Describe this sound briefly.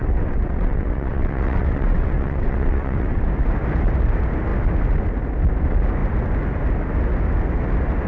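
Strong wind buffeting an outdoor microphone: a loud, steady rumbling noise with no breaks.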